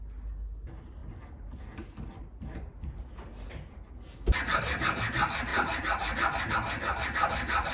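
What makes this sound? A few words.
hand file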